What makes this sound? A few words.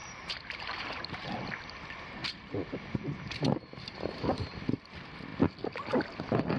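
paddling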